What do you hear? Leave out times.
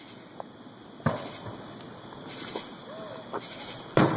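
Aerial fireworks going off.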